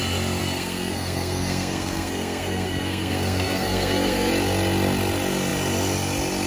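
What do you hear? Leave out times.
Small engines of kids' mini pocket bikes running as they ride around, the pitch rising and falling with the throttle.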